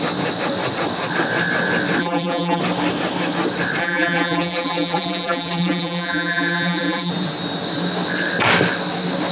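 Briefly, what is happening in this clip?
Rainforest ambience: a steady high insect chorus.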